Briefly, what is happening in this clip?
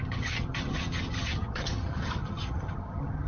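Leather being cut into strap pieces: a few sharp cuts.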